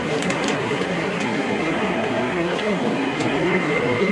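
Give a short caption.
Steady cabin noise of an Airbus A380 in flight, from its engines and the airflow over the fuselage.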